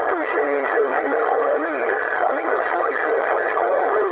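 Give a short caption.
Long-distance skip transmission from a Virginia station heard through a Cobra 148GTL CB radio's speaker: a man's voice, thin and narrow-band, too garbled for words to be made out, with more than one voice seeming to run at once.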